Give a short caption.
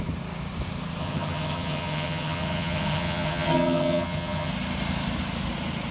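Small petrol engine of a 7.25 inch gauge miniature locomotive running steadily as it drives past, getting louder as it comes close, running normally on test after a repair to its jammed lay-shaft sprocket.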